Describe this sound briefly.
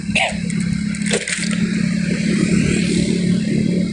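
Motor scooter engine running steadily while riding.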